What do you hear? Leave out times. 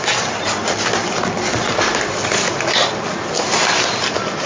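Paper scraps, cardstock strips and journaling cards being shuffled and slid over one another by hand: quiet rustling with a few light clicks and taps.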